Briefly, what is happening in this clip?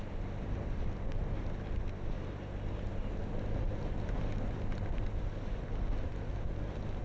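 Heavy wind buffeting on a tiny camcorder microphone inside a motorcycle helmet, as a Honda PCX125 scooter rides at road speed, with a steady low rumble of the ride underneath.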